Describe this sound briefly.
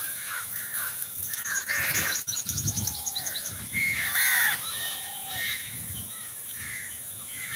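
Crows cawing.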